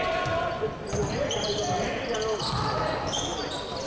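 Live basketball court sound: a ball bouncing on the hardwood, a few short high-pitched sneaker squeaks and faint voices of players echoing in the hall.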